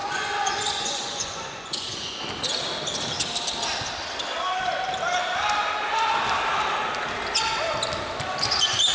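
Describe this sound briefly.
Basketball game sound in a large sports hall: voices throughout, with a basketball bouncing on the hardwood court.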